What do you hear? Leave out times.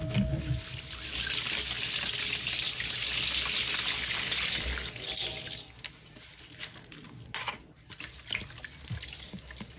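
Soaked sponges squeezed and dunked in a basin of sudsy water.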